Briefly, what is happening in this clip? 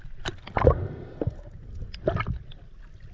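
Seawater sloshing and gurgling around a camera held at the surface.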